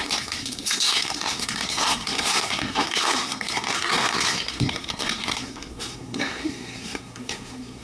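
The plastic wrapper of a 2015-16 O-Pee-Chee hockey card pack being torn open and crinkled by hand: a dense run of crackling from about half a second to about four and a half seconds in, then a few softer rustles near the end.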